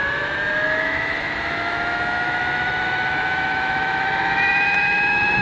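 Electric motor and gear drive of an electric-converted Schweizer 300 model RC helicopter spooling up: a whine of several tones that rise slowly in pitch as the rotor speeds up.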